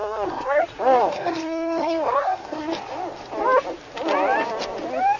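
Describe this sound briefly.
Newborn German Shepherd puppies whimpering and squeaking while nursing: a run of high, wavering cries.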